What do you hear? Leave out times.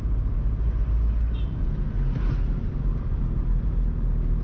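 Steady low engine and road rumble inside the cabin of a 1981 Hindustan Ambassador being driven, with a few brief swishes of noise along the way.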